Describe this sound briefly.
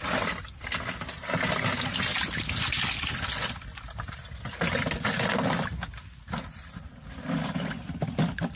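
Water pouring from a large plastic bottle into a plastic bucket, with splashing as catfish slide out into the water.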